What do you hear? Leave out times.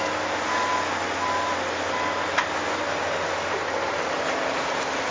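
Caterpillar 365C L hydraulic excavator working under load: its C18 diesel runs steadily, with whining tones from the machine that waver in pitch as it digs and swings.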